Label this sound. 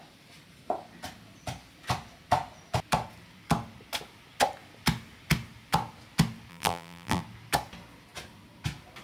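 mortar and pestle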